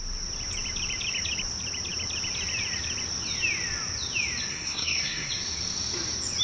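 Forest ambience: an insect's steady high-pitched trill throughout, with a bird calling over it. The bird gives quick repeated chirps, then about halfway a run of four downward-sweeping calls, and a short high whistle near the end.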